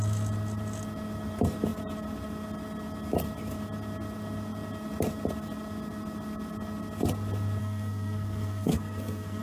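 Low steady hum of the caravan's water pump running against the closed tap while the pressure switch is adjusted. The hum drops about a second in and comes back up near the end. Several sharp clicks and knocks from the screwdriver working the switch's adjusting screw are heard over it.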